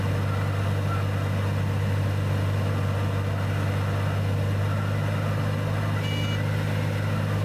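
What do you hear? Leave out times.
Cessna 206's piston engine and propeller droning steadily inside the cabin on the landing approach, with no change in power.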